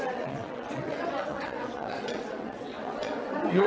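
Low chatter of an audience in a large hall, several voices talking softly at once. A man's voice on the microphone starts up again just before the end.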